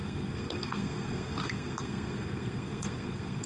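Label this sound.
computer mouse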